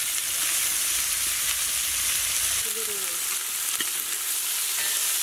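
Sliced onions just added to hot oil in a kadai, sizzling with a steady hiss as they start to sauté, stirred now and then with a ladle.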